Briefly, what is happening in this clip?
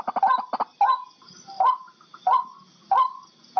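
Barred rail (tikling) calling.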